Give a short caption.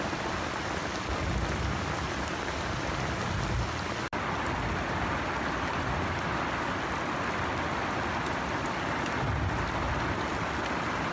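Steady rain falling, a dense even hiss.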